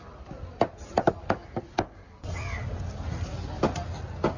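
Heavy knife chopping through tuna flesh and striking a wooden cutting board in a series of sharp, irregular knocks. A bird calls once about two and a half seconds in.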